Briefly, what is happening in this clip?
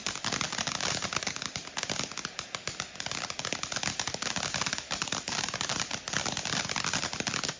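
Consumer ground-fountain fireworks spraying sparks with a steady hiss and a few sharp pops.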